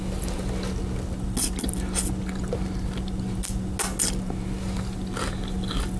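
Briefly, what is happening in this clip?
Close-up eating sounds: spaghetti being chewed, and a metal fork stirring, twirling and clicking against a plastic bowl, with a few sharp clicks standing out. A steady low hum sits underneath.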